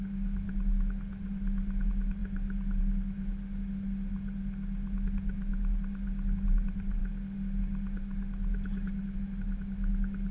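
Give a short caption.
Steady drone inside an Airbus A320 cockpit as it taxis: a constant low hum with an uneven rumble beneath it.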